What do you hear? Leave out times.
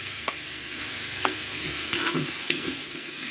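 Chicken and vegetables sizzling in a hot wok, with a steady hiss, while a metal spatula scrapes and clacks against the pan as they are stir-fried.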